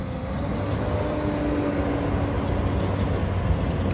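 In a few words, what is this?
pickup engine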